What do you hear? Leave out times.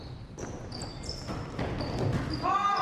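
Basketball game on a gym court: the ball bouncing on the floor and sneakers squeaking in short chirps.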